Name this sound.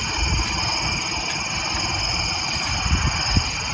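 insects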